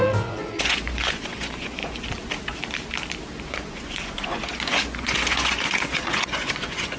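Brown kraft-paper bakery bag being unfolded and opened by hand, the paper crinkling in irregular crackles that are thickest about five to six seconds in.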